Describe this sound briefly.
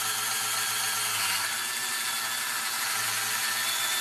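Small electric motors and gears of a Robbe Linde H50 RC model forklift whirring in long stretches with a steady whine as it lifts and carries a load, stopping briefly between moves.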